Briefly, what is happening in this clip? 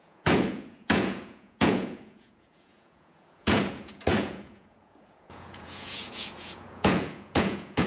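Hands slapping and pressing a new door panel (door card) onto a 1970 VW Beetle's door, a string of sharp thumps as the stubborn panel clips are pushed home.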